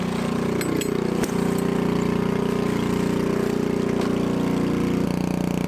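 A vehicle engine idling steadily, with a few light clicks about half a second in.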